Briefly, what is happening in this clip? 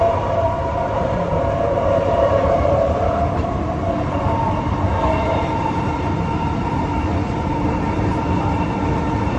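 Inside a moving electric passenger train: steady rumble and hiss of the wheels on the rails, with a whine of several tones that drifts slightly in pitch.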